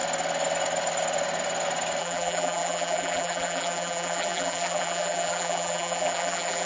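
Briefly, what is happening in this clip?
Small metal lathe running steadily while a tool turns a piston, motor and gear noise with a steady hum.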